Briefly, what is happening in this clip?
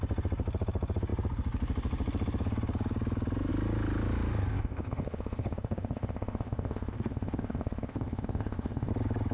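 Dual-sport motorcycle engine running as the bike is ridden along a dirt trail.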